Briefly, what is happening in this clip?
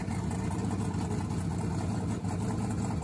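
Chevrolet pickup truck's engine idling steadily with the hood open, a loud, even running sound with no revving.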